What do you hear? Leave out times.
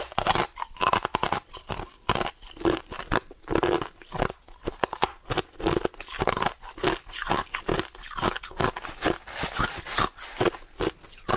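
Crushed ice being bitten and chewed.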